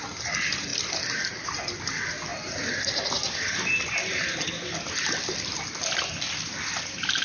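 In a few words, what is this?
duck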